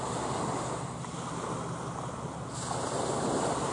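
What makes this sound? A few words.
waves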